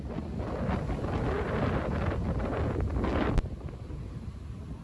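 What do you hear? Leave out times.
Strong gusting wind buffeting the microphone over the rush of heavy storm surf breaking on the shore.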